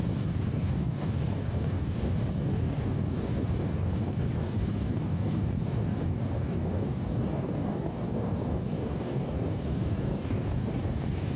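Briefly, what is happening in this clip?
A 3.0-litre turbodiesel outboard motor running steadily at planing speed, with wind and water rushing past the boat.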